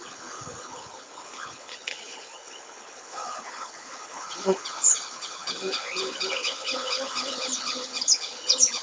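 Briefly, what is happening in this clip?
Bees buzzing in flight around the entrance of a limão (Lestrimelitta) robber-bee nest, where honeybees and mandaçaia bees are robbing it.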